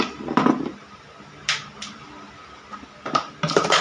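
Hand tools being handled and set down on a plywood workbench, a screwdriver among them: a series of sharp clicks and knocks, with a quick cluster of them near the end.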